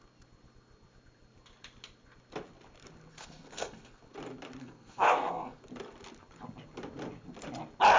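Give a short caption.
Two dogs barking and growling at a canister vacuum cleaner that is switched off, biting at its floor nozzle.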